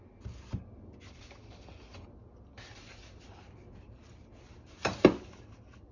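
Paper sliding and rubbing across a paper-covered tabletop, with small knocks about half a second in. Near the end come two louder knocks, a fraction of a second apart, as a white palette dish is set down on the table.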